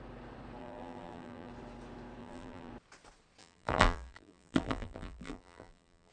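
A steady machine hum that cuts off suddenly a little over two and a half seconds in, followed by a loud thunk about a second later and a quick cluster of knocks and clatter.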